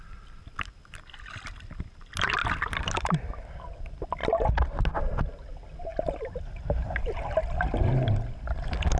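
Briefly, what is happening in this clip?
Lake water sloshing and gurgling around a camera held at the surface as it dips under and comes back up, with irregular splashes throughout.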